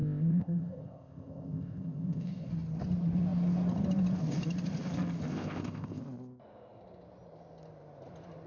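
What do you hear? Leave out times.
Rally cars racing on a gravel stage, engines revving hard with the pitch falling and climbing again several times as the drivers lift off and accelerate through the gears, over the hiss of tyres and gravel.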